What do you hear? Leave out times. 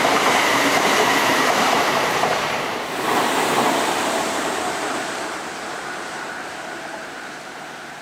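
Odakyu Line commuter electric train approaching with a steady high whine that rises slightly.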